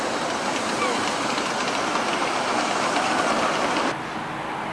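Passenger cars of a ride-on miniature railway rolling past on the track, a rushing noise with rapid clicking of the wheels on the rails. The sound cuts off abruptly about four seconds in, leaving a quieter background with a low steady hum.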